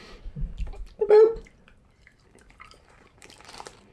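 Chewing a soft, sugar-coated fruit jelly candy, with faint scattered mouth clicks. A short voiced "boop" about a second in is the loudest sound.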